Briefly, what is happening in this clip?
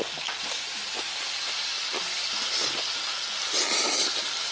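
Pork belly and scallop slices sizzling steadily on a griddle plate over a portable gas stove, with scattered light clicks.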